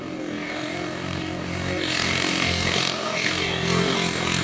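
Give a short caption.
Racing ketinting (longtail) boat engine running flat out at a steady pitch, growing louder as the boat closes in.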